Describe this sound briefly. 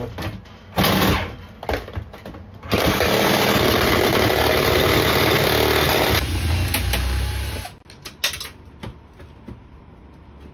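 Corded power tool working on the metal cabinet of an old Frigidaire freezer: two short bursts.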